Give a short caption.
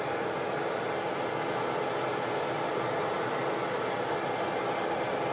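CamVac CGV336-4 twin-motor dust extractor running steadily with both motors on, drawing air through its hose at a spinning woodturning lathe while a pen blank is sanded.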